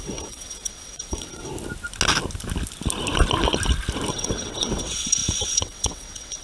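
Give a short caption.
Scuba diver breathing through a regulator underwater: short hissing inhalations alternating with longer bursts of bubbling exhaled air, with a few sharp clicks.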